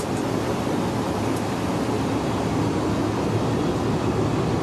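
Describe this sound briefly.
Steady rushing cabin noise of an Airbus A320 in cruise flight, even and unbroken.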